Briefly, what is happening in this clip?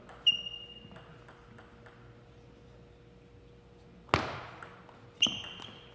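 Table tennis ball being struck and bouncing, echoing in a gymnasium.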